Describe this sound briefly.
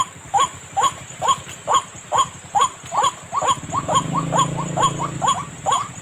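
White-breasted waterhen (ruak-ruak) call.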